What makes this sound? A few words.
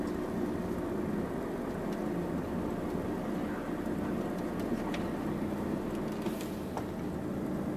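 truck engine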